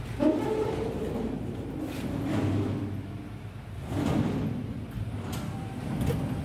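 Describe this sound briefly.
Motor scooters being handled on a truck's metal cargo deck during unloading: scattered knocks and clanks.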